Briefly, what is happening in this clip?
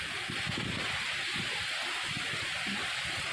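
Heavy tropical-storm rain falling steadily, an even hiss, with scattered soft thumps close by.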